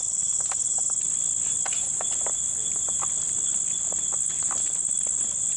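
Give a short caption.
Loud, steady chorus of night insects.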